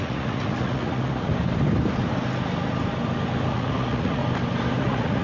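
GE ES44C4 (GEVO) diesel locomotive working hard in notch 8 while moving slowly, heard as a steady low engine drone from the approaching train, briefly louder about one and a half seconds in.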